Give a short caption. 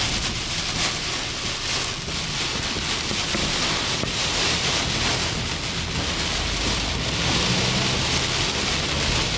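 Heavy rain pounding steadily on a car's windshield and roof, heard from inside the moving car, with the car's low running rumble underneath.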